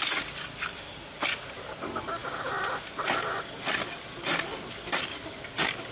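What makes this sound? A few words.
hoe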